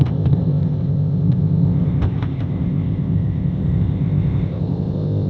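Prinoth snowcat's diesel engine running steadily at close range, its note pulsing for a few seconds from about two seconds in. A few sharp metallic knocks near the start and again about two seconds in.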